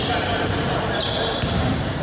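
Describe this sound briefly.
A basketball dribbled on a hardwood gym floor, with short squeaking chirps from sneakers on the court and voices, all echoing in a large gym.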